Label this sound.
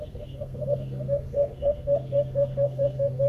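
dove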